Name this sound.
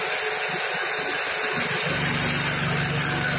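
engine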